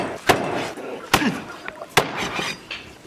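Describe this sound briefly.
Meat cleaver chopping bone-in mutton on a wooden chopping board.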